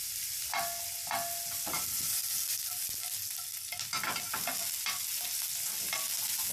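Chopped garlic and onion sizzling in hot oil in a nonstick frying pan, a steady hiss, while a plastic spoon stirs them, scraping and tapping against the pan now and then.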